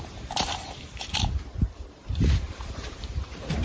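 A few short scrapes and taps of a small plastic spoon scooping powder out of a plastic tub and dropping it onto damp seed mix in a metal bowl.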